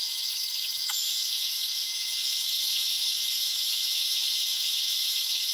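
Metal lathe running while a thread is cut on a rod with a hand-held die, the sound sped up sevenfold so it comes across as a steady high hiss with a few faint thin whines.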